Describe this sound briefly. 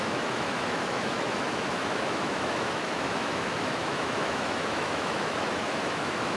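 Fast mountain stream rushing over rocks in white water, a steady, unbroken rush.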